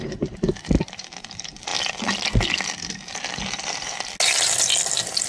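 Bannock dough deep-frying in hot oil in a tin can on a wood stove, with a couple of knocks of a metal spoon against the can. About four and a half seconds in, a loud sizzle starts suddenly and carries on. The oil is running hotter than the usual medium heat.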